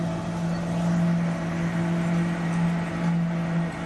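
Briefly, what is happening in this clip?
Slipform concrete paver working: its engine and machinery give a steady, loud hum over a constant wash of mechanical noise.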